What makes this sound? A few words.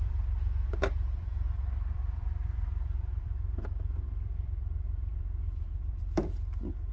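rumble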